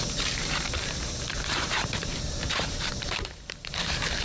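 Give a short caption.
Asphalt shingle being scraped, its granules grating off: scattered scrapes of handling the shingle.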